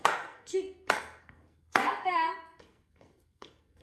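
About seven sharp, irregularly spaced slaps from two women dancing a step routine on a hardwood floor, the loudest ones in the first two seconds. A short voice sounds just after the third loud slap.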